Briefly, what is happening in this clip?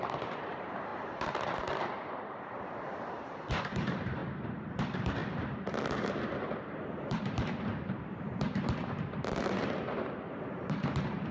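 Valencian mascletà: a dense, continuous rattle of firecrackers with louder single bangs on top.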